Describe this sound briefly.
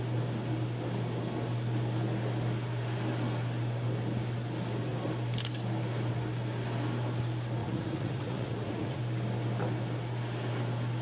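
Steady low hum and hiss of a home camcorder's running tape mechanism.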